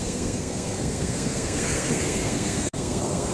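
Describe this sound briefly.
Ocean surf breaking and washing up a sandy beach, a steady rushing noise, with wind buffeting the microphone.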